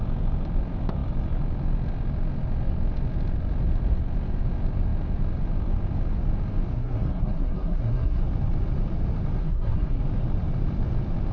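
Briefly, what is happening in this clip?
Steady engine and road noise heard from inside the cabin of a moving Airlink bus.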